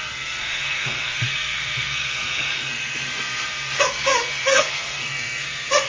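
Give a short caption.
Cordless electric beard trimmer buzzing steadily as it cuts through beard hair.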